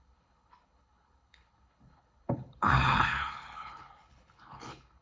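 A man's loud, breathy "haa" exhale right after swallowing a mouthful of baijiu (Chinese white liquor), about two seconds in, fading over a second or so. A smaller breath or mouth sound follows near the end.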